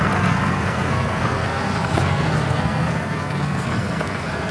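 A steady low motor hum under an even wash of outdoor noise, with a few faint bird chirps.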